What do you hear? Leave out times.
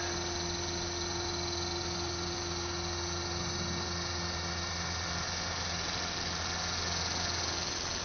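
Small radio-controlled helicopter running steadily, its motor and spinning rotor giving a high-pitched whine.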